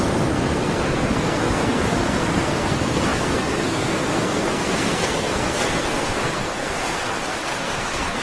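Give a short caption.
Ocean surf.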